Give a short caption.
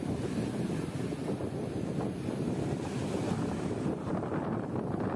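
Steady wind buffeting the microphone over waves breaking and washing against the rocks of a seawall.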